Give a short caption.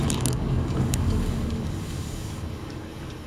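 Car cabin noise while driving.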